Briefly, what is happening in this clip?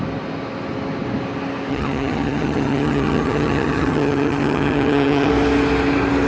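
Rolls-Royce Trent 7000 turbofans of a TAP Airbus A330-900neo running at high thrust as it rolls down the runway for take-off.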